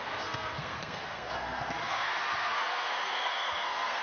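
Gym crowd noise during live basketball play, with a basketball bouncing on the hardwood court in a few sharp knocks; the crowd grows a little louder about halfway through.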